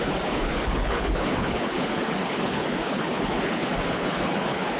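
Steady rush of a mountain creek flowing over shallow riffles, with low bumps of wind or handling on the microphone about a second in.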